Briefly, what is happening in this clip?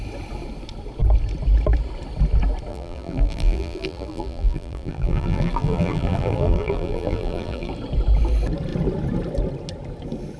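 Muffled underwater sound through a camera's waterproof housing: an uneven low rumble of water moving around the housing.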